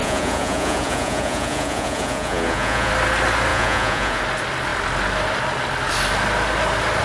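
Water tanker truck's engine running steadily at idle, with a steady rush of water pouring from its wide delivery hose into a drum.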